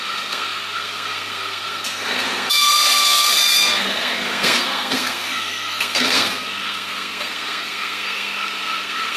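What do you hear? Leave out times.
Mini Bound A4 desktop perfect binding machine running with a steady hum.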